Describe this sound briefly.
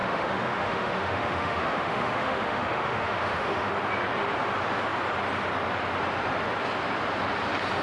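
Steady hum of city traffic, heard from under a road bridge.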